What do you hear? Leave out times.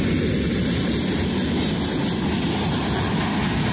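Long freight train of open-top hopper cars rolling past close by: a steady loud rumble of steel wheels on rail with a clacking over the rail joints, swelling and easing slightly as the cars go by.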